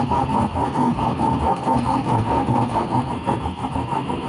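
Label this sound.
sanding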